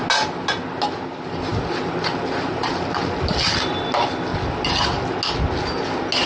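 Mixing a thick, oiled green masala in a ceramic bowl: a few sharp clinks of a spoon against the bowl near the start, then scattered smaller clicks and soft scraping as the mixing goes on.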